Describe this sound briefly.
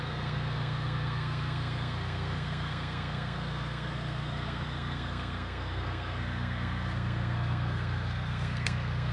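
Steady, unbroken hum of a pressure washer's engine running.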